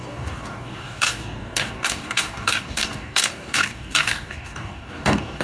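Steel rebar tying hook and tie wire clicking against rebar as a wire tie is twisted: a run of about ten sharp metallic clicks, roughly three a second, then one louder knock about four and a half seconds in.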